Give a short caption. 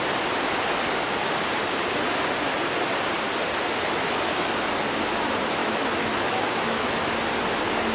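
Rushing water, a steady and unbroken loud hiss of fast-flowing water.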